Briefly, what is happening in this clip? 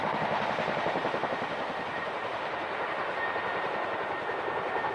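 Boeing CH-47 Chinook tandem-rotor helicopter's rapid rotor-blade chop, fading steadily as the helicopter flies away.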